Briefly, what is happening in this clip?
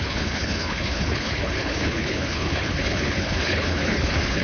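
Freight cars of a long mixed train rolling past: a steady rumble of steel wheels on rail.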